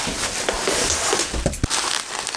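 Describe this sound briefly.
Packaging being torn open and crumpled by hand while unboxing: an irregular run of crinkling, tearing and scraping.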